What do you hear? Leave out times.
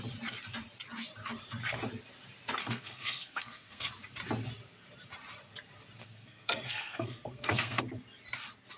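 Metal spatula scraping and pressing a paratha on a flat nonstick pan in irregular strokes, with ghee sizzling under the bread.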